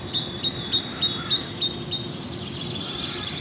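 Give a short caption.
Songbirds singing in near quiet.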